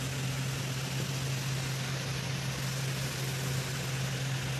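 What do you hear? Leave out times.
A steady low machine hum with a constant hiss over it, unchanging in level throughout.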